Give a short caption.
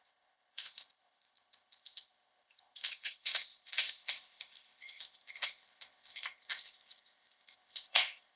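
Shattered front glass of a Nokia Lumia 930 cracking and snapping as it is pried off the frame with a small screwdriver.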